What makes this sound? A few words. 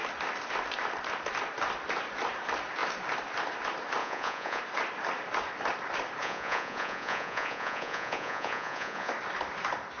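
crowd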